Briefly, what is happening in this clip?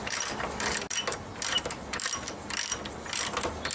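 Socket ratchet wrench running down an 11/16 nut on a shock absorber mounting bolt, the nut nearly tight.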